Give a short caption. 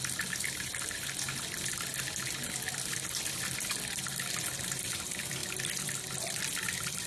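Kitchen tap running into a stainless steel sink, the water splashing steadily onto a hand and a bathing budgerigar.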